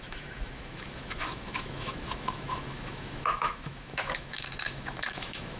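Small clicks and taps of plastic toy parts being handled: a Play-Doh Plus tub and a pink plastic whipped-cream maker tool with its green cap being fitted together. The clicks are sparse at first, with sharper ones about three seconds in and a quick cluster a second later.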